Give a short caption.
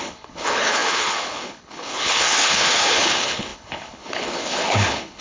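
Cardboard shoebox with a cat in it being slid back and forth across a laminate floor.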